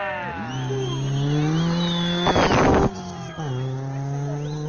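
Rally car engine going through a gravel corner: the note drops as it comes off the throttle, then climbs steadily as the car accelerates out. A short loud burst of noise comes about two and a half seconds in, and the sound cuts out for a moment just after five seconds.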